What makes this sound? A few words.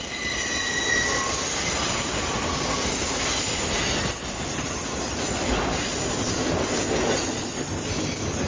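freight train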